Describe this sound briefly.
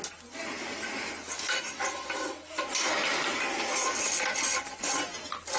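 A plumber's drain cable rubbing and scraping against a porcelain toilet bowl as it is worked into the trap to hook a lodged toothbrush, with a few sharp clicks of the cable knocking on the porcelain.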